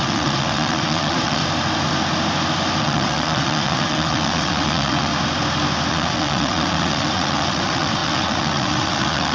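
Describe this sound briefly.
New Holland 480 tractor's diesel engine running steadily, driving a rice thresher through its shaft, together with the thresher running as rice straw is fed into it and chaff is blown out.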